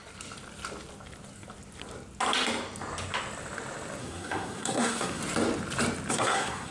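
Metal spoon stirring in an aluminium saucepan, scraping and clinking against the pot as red curry paste is worked into braised pork cartilage. The stirring comes in suddenly about two and a half seconds in, after a quieter start, with several sharper clinks in the last couple of seconds.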